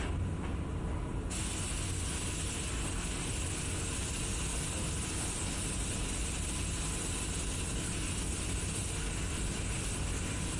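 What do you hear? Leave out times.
Gravity-feed paint spray gun hissing steadily with compressed air as it sprays paint.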